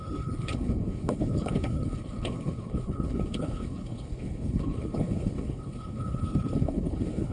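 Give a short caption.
Steady wind and water noise aboard a small fishing boat at sea, with a faint thin whine and a few scattered sharp clicks and knocks.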